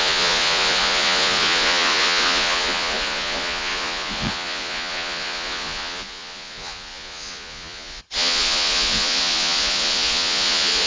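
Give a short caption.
Creek water rushing and splashing over a small rocky cascade, a steady even noise.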